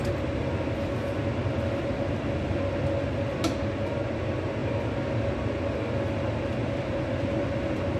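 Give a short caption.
Steady machinery drone: a continuous rumbling noise with a constant mid-pitched hum running through it. A few sharp clicks come on top.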